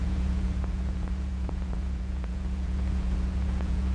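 Steady hum and hiss of an old film soundtrack, with a few faint, irregularly spaced clicks.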